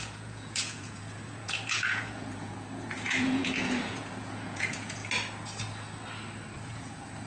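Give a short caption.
An egg being cracked open over a stainless steel mixing bowl of flour.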